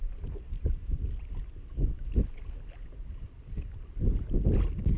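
Wind buffeting the microphone on a kayak, with water slapping against the hull in uneven low thumps. The thumps swell near the end and close with a sharp click.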